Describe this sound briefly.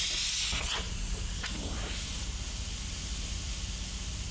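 Airbrush spraying water-based paint.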